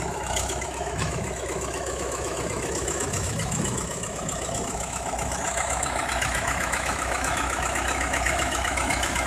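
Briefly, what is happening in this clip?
Diesel engine of a BEML crawler bulldozer running steadily as the machine pushes wet soil with its blade.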